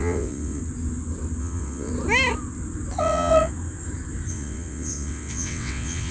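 Domestic cat meowing twice: a short meow that rises and falls about two seconds in, then a longer, flatter meow about a second later.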